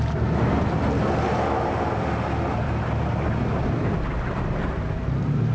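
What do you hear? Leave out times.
Expedition yacht's engine droning steadily under way.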